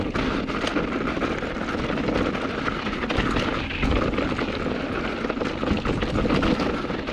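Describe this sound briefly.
Santa Cruz mountain bike clattering down a rough rock descent: tyres pounding over rock and the bike rattling with many quick knocks over a steady rushing rumble.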